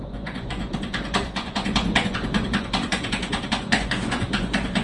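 Computer keyboard key tapped rapidly and repeatedly, about five or six clicks a second, to get into the BIOS setup screen while the PC boots.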